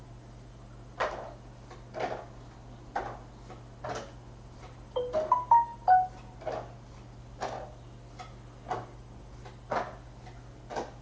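Sharp ticks about once a second over a steady low hum, with a brief run of short high beeping notes at different pitches about five seconds in.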